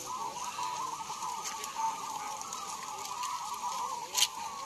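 Many caged zebra doves cooing at once, their overlapping coos blending into a continuous chorus. There is one sharp click about four seconds in.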